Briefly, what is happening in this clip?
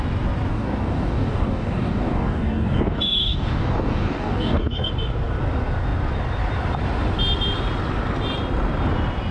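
Steady street-traffic and engine noise with many short horn honks from several vehicles.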